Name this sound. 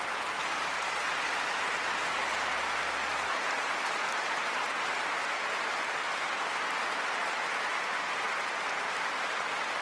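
applause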